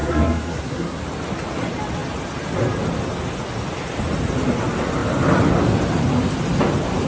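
Loud, steady rumbling roar that swells several times, most strongly around five and a half seconds in.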